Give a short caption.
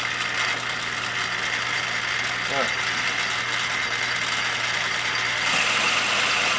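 Metal lathe starting up and running, turning a small part in its chuck during a roughing cut: a steady motor hum with cutting noise.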